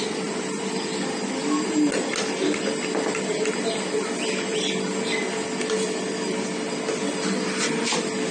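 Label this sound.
handling noise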